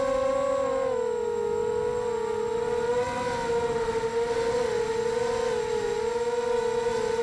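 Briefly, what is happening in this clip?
Electric motors and propellers of a 250-size mini quadcopter in flight: a loud, steady whine heard from its onboard camera.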